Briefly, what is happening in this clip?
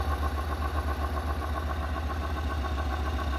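Yamaha Road Star Warrior 1700 V-twin idling with a steady, pulsing beat through the stock exhaust, freshly fired up after years of not running. Its high idle is settling down to the speed it was set at.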